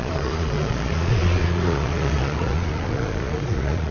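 City street ambience: a low traffic rumble that swells as a vehicle passes a little over a second in, with indistinct voices of passers-by.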